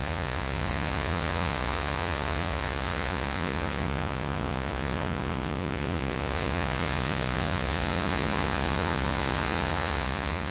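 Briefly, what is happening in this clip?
Twin-turbo Nissan 350Z's V6 engine running hard under load through a true dual exhaust, with a loud rushing noise over the engine note.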